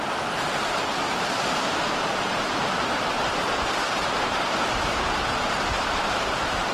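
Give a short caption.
Steady wash of sea surf, an even rushing noise without a break, with wind rumbling on the microphone now and then.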